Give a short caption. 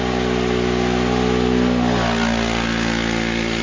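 Quad ATV engine running hard at race pace, its note rising and falling in steps with throttle and gear changes.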